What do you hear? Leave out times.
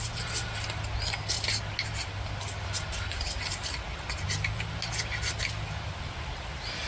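Knife blade shaving thin curls off a dry wooden stick to make a feather stick: a string of faint short scrapes.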